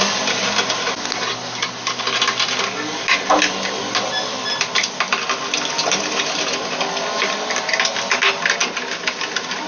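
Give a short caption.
Screwdriver working screws into a Preethi mixer-grinder's plastic housing during reassembly: irregular sharp clicks and scrapes of the metal tip and screws on plastic.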